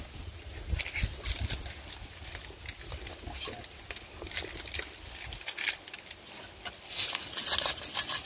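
Light taps and rubs of hands working around an aluminium cooking pot. From about two-thirds of the way in, a quick run of rasping crackle from a plastic seasoning sachet being torn and emptied into the pot.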